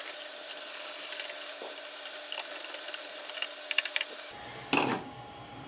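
Screwdriver driving the screws of the plastic AMD CPU-cooler bracket clips into the motherboard's backplate: light, scattered clicks and ticks of metal on screw and plastic, with a louder short knock about five seconds in.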